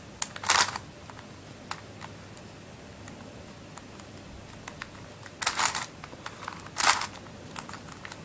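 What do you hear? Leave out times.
Witeden Mixup 3x3 puzzle cube turned by hand: short runs of sharp plastic clacks as its layers snap round.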